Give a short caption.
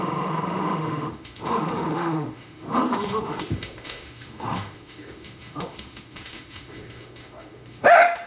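Small dog growling and snarling in repeated wavering bursts while play-biting at a hand and tugging at a slipper.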